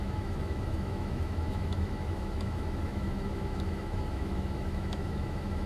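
Steady low rumble of city background noise with faint steady hum tones and a few faint ticks; no thunderclap stands out.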